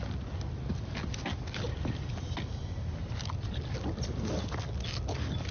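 Scattered light clicks and taps from a dog moving about on a chain leash over concrete, with two sharper taps about one and a half and two and a half seconds in.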